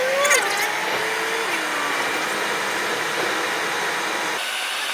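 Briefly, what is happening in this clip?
Steady hissing road and cabin noise from inside a moving car.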